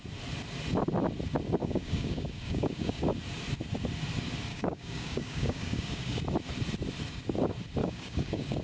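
Steady low rumble of machinery on an airfield flight line, with wind buffeting the microphone in irregular gusts.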